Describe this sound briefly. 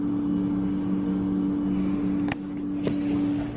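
A steady machine hum with two held low tones over background noise.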